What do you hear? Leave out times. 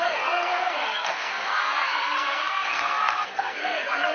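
Ice hockey game sound in a rink: many spectators and players shouting and calling over one another, with scattered sharp clacks from sticks and puck against the ice and boards.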